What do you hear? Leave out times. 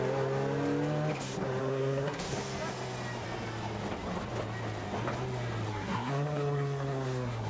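Ford Sierra Cosworth rally car's turbocharged four-cylinder engine at full stage pace, heard from inside the cabin: it revs up through the gears, with a short sharp break at each shift.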